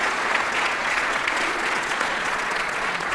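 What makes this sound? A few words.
audience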